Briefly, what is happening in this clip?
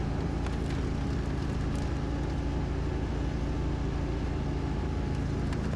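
Argo amphibious ATV's engine running steadily while under way, heard from the driver's seat, with scattered small clicks and rattles over it.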